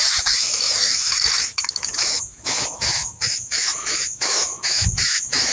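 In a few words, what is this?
spray paint can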